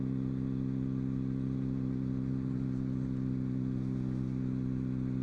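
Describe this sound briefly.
Benelli motorcycle with an aftermarket exhaust cruising at a steady throttle: an even engine drone that holds one pitch.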